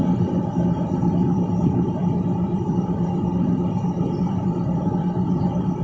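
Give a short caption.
SRT diesel railcar's underfloor engine idling while the train stands at the platform: a steady rumble with a constant low hum.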